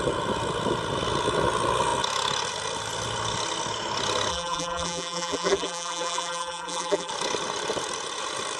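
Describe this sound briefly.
Diesel farm tractors running steadily under load while pulling disc ploughs through the soil.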